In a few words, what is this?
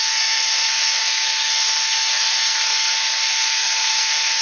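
electric drill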